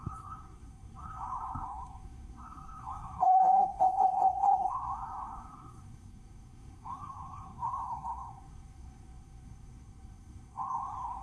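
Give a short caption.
Zebra dove (perkutut) cooing.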